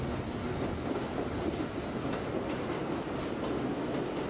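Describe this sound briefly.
R42 subway trains running over an elevated steel viaduct: a loud, steady rumble of wheels on rail with a clickety-clack.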